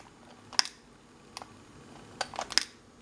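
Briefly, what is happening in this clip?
Push-button switch of a battery-powered LED puck wall light clicking under a fingertip: about thirty sharp clicks at uneven intervals, some in quick pairs. The switch is being pressed over and over because it is not catching easily.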